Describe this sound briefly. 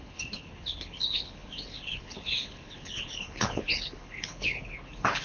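Small birds chirping busily, many short high chirps overlapping one another, with a few sharp clicks or knocks now and then.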